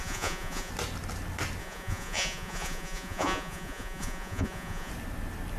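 Hands rummaging through loose toy figures and plastic bags: a string of about six sharp clicks and light knocks, irregularly spaced, with a duller knock near the end.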